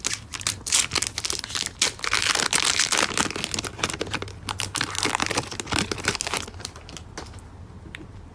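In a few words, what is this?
card pack wrapper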